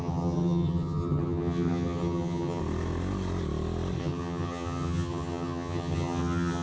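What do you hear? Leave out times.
Single-cylinder four-stroke sport quad (ATV) engine running under way on a trail.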